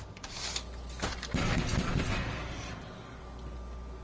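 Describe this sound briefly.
Clatter of plastic soap-making tools and containers being handled: a silicone spatula scraping and tapping.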